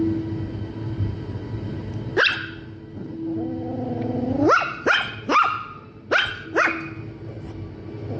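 Small poodle puppy barking in play: six short, high barks, one about two seconds in and a quick run of five in the middle, with low growls before and after the run.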